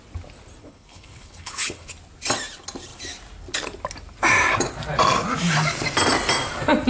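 China cups, saucers and spoons clinking and clattering at a canteen table in short, scattered clicks. About four and a half seconds in, a person's voice joins, louder than the clinking.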